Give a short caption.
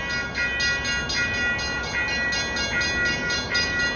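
Low background rumble.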